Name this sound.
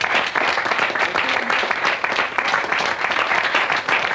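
audience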